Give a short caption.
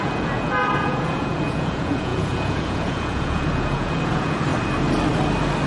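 Vehicle horns honking over steady street traffic noise.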